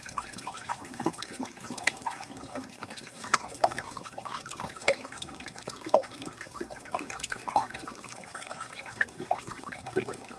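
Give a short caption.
A small stream trickling and gurgling, with many small irregular plops and bubbles over a steady rush of water.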